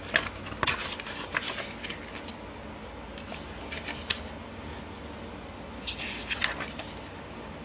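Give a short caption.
Paper pages of a photobook being turned by hand.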